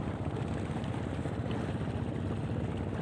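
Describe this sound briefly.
Small boat's engine running steadily under way, an even drone with a constant pitch.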